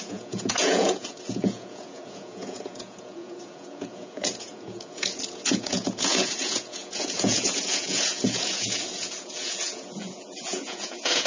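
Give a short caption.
Hands unwrapping a smartwatch's cardboard box: plastic shrink wrap crinkling and tearing, with scattered clicks and taps of fingers on the box.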